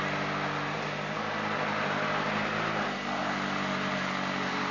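McLaren sports car's twin-turbo V8 running steadily at idle, its note shifting slightly about three seconds in.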